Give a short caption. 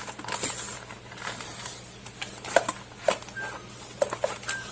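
Groceries being put into a refrigerator: bottles and plastic packets knocking and rustling against the shelves and wire bottle rack in several loud bursts with smaller clicks between.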